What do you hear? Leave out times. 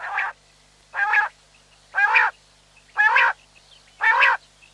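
Common quail calling.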